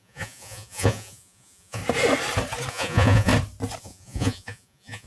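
Handling noise from a plastic security-camera DVR recorder being turned over and set down, with rustling and cables being handled. There is a single knock about a second in, rustling from about two seconds, a few louder knocks soon after, and faint taps near the end.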